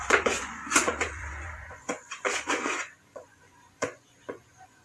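Kitchen handling noises: a run of light clicks and knocks from utensils and containers, with a hiss and low hum in the first two or three seconds before it goes quieter.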